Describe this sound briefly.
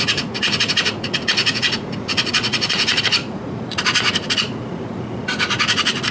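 Small hand file rasping along the edge of a plastic model locomotive shell in short runs of quick strokes, with pauses between runs. The filing levels the edge of an opening cut for a radiator screen.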